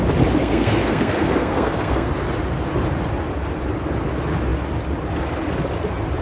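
Choppy sea with small waves washing against a rocky shore, a steady noise of moving water, mixed with a low rumble of wind buffeting the microphone.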